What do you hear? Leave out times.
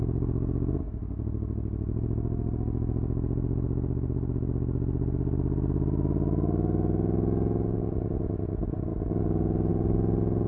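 Yamaha MT-10's crossplane inline-four through a full decat exhaust, ridden through traffic.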